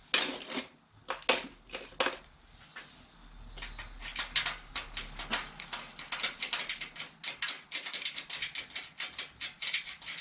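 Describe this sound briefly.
A 10 mm ratchet socket wrench clicking in several runs of rapid clicks with short breaks between them, as the chain tensioner nuts on a bicycle's rear axle are loosened.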